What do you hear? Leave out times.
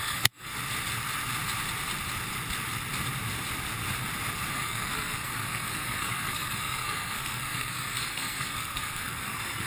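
Wind rushing over a jumper-worn camera's microphone while flying under a parachute canopy.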